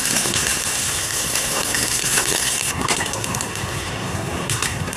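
Sausages sizzling on a wire grill over a charcoal fire, with frequent sharp crackles and pops.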